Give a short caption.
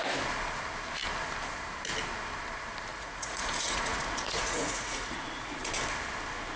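Hands handling a slippery piece of sturgeon on a ceramic plate.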